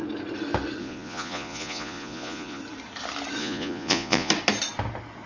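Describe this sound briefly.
A hand immersion blender runs in a pot of lentil soup.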